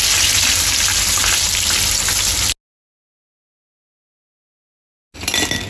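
Chicken nuggets sizzling in hot oil in a kadhai, stirred and lifted with a perforated steel spoon; the sizzle cuts off suddenly a little under two and a half seconds in. Near the end, one short knock.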